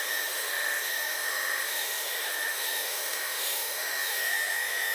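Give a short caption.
Electric dog clippers running with a steady high whine as the blade cuts through a standard poodle's long, unwashed coat in a pre-clip shavedown.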